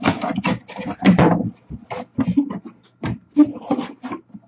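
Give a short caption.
Cardboard box being pulled open by its top flap and handled: a rapid, irregular run of short cardboard scrapes, rustles and knocks.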